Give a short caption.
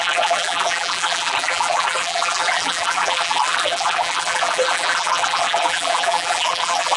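Steady splashing of water from a turtle tank's filter outflow, running without a break.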